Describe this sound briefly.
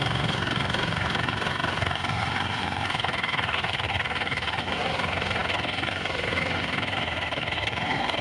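Trench roller compactor's engine running steadily as the machine drives across gravel.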